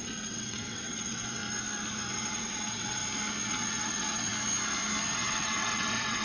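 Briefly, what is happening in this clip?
Electric motors and plastic gears of a Lego Power Functions tractor-trailer whirring as it drives across a tile floor.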